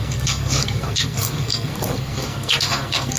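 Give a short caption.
People eating rice and egg curry by hand: chewing and lip-smacking, with wet squishing of fingers mixing rice on steel plates, heard as many short scattered clicks.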